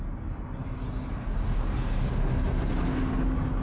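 Loud steady rumbling noise with no speech, growing louder about one and a half seconds in, with a faint hum under it near the end.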